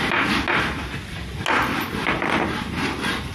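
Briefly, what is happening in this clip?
Claw hammer tapping nails into the wooden joints of a cage frame.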